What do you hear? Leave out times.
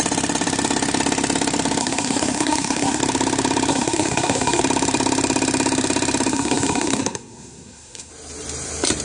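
Pneumatic jackhammer (air-powered concrete breaker) hammering its chisel bit into a concrete slab with a rapid, continuous pounding.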